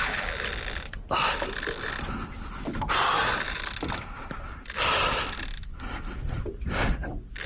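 Fishing reel working under heavy load from a big fish, its gears and ratchet clicking in irregular surges about every one to two seconds.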